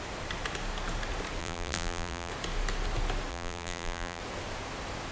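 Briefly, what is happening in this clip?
Computer keyboard being typed on: a scattered, irregular run of faint key clicks as a password is entered.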